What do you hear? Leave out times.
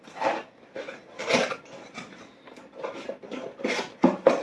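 A sheet of paper rustling and crinkling as it is unfolded and handled, in uneven rustles with a few sharper crinkles.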